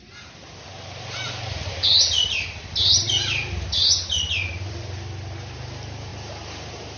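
Motorbike engine running with a steady low hum while riding through floodwater. About one and a half, two and a half and three and a half seconds in, three loud high chirps sound over it, each falling in pitch.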